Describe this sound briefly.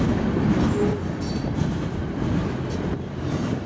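Cars of a mixed freight train rolling past: a steady rumble and clatter of steel wheels over the rail joints.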